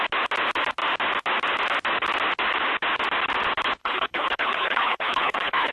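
Steady static hiss from a nest camera's low-quality audio feed, broken by frequent brief dropouts. No calls are heard.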